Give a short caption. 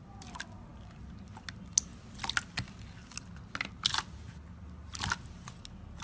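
Hands squeezing and poking slime in a bowl, giving irregular sharp wet pops and crackles.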